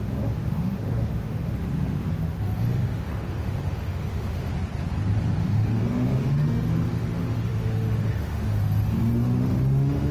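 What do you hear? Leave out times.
Busy road traffic with engines running.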